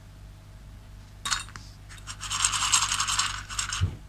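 Rapid scratching close to the microphone: a short scrape about one and a half seconds in, then a dense run of fast scratches lasting about two seconds that stops just before the end.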